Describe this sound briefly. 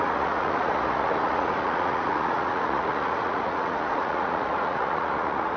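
City street traffic noise: a steady, dense wash of vehicles on the road.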